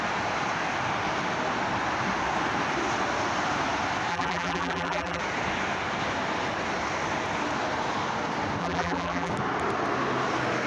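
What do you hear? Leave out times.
Steady traffic noise from a multi-lane expressway, cars and trucks passing continuously.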